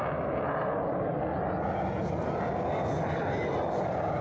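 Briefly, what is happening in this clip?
The twin General Electric F404 turbofans of a CF-188 Hornet fighter jet run loud and steady as it passes overhead.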